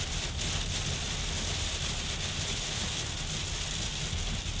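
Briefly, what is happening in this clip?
Inside a moving car: low road and wind rumble with occasional buffeting thumps.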